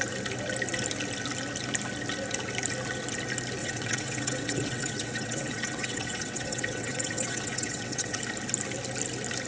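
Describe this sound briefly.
Steady trickling and bubbling of aquarium water.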